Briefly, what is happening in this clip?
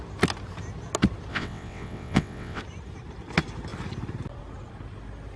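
Sharpened bamboo stick jabbing into dry, hard earth while digging.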